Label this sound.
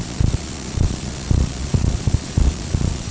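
tape hiss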